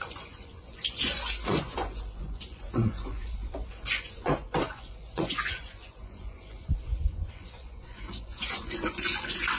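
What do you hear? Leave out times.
Water from a garden hose splashing through a foam fish-pump filter sponge as it is rinsed and squeezed out.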